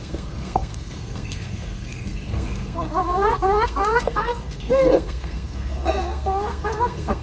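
Domestic chickens clucking in runs of short, quick clucks, with one louder call about four and a half seconds in.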